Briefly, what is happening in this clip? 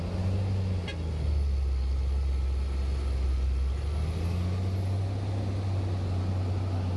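Diesel engine of a heavy earthmoving machine running steadily under load.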